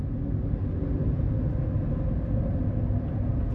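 Steady road and engine noise inside a vehicle's cabin while cruising on a highway at about 56 mph, with a faint steady hum running under it.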